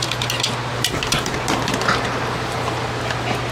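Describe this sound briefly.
A Boston terrier scuffling with a red toy ball on a bed: an irregular run of clicks and taps.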